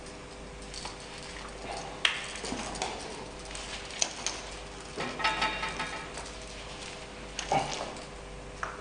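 Metal hose clamps clinking and a rubber gas hose being worked by hand onto its fitting: scattered short clicks and clinks, with a brief metallic ring about five and a half seconds in.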